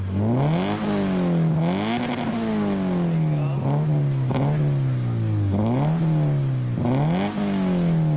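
Subaru BRZ's flat-four boxer engine through a newly fitted aftermarket exhaust, revved from idle in several quick throttle blips. Each rev climbs fast and then falls back slowly to a steady idle.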